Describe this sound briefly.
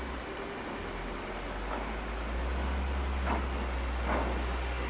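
A heavy snow-clearing machine's diesel engine running steadily, with a scatter of sharp knocks and clanks.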